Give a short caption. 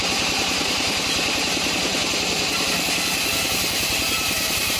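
Engine-driven sawmill circular saw running steadily with a fast, even pulse while the blade rips a waru log lengthwise.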